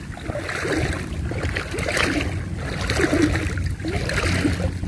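Shallow seawater sloshing around wading legs, in soft swishes that repeat about once a second.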